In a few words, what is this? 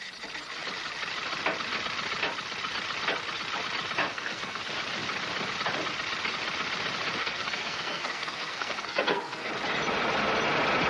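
car engine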